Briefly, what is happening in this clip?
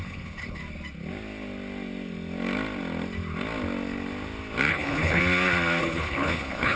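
Motocross bike engine revving up and falling off again and again as the rider works the throttle through the gears.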